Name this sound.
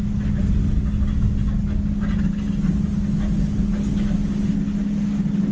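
hum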